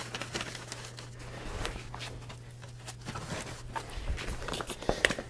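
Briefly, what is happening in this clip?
Gear being packed into a large fabric LBT loadout bag: rustling and crinkling of cloth and packed items, with scraping as things are pushed in. Later the bag's zip is pulled shut.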